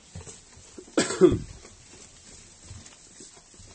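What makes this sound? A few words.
sheep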